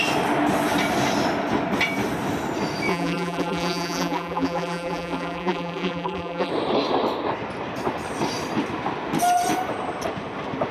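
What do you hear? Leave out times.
Passenger coaches of an express train rolling past behind a WAP-4 electric locomotive: a continuous rumble with a run of wheel clicks over the rail joints.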